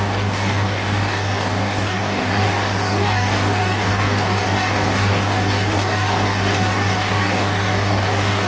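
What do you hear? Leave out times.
Metal lathe running steadily with the chuck spinning.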